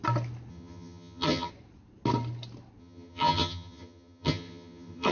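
Wooden batten striking a swollen LiPo battery pack on concrete, six sharp blows about one a second, each with a short low ring. It is an attempt to puncture the puffed pack so it discharges and is safe.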